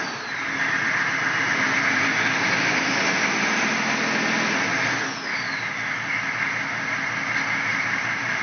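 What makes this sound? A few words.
diesel engine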